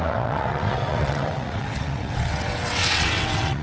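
A drift car's engine running hard on track, a steady drone, with a short noisy burst about three seconds in.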